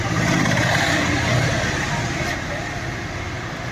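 A motor vehicle passing by, its noise swelling about a second in and then slowly fading, over a low steady background hum.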